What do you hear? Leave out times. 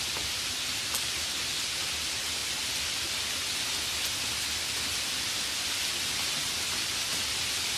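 Steady rain, an even unbroken hiss with a few faint ticks of individual drops.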